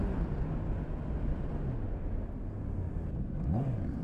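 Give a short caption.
Honda CBR650R's inline-four engine pulling away and riding on, the revs rising and falling through gear changes.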